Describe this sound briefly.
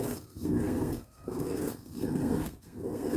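Pen scratching on paper as a plastic Spirograph gear wheel is rolled around inside its toothed ring, the teeth clicking along.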